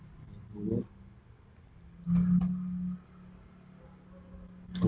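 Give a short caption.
Computer mouse clicking while lines are drawn in CAD software.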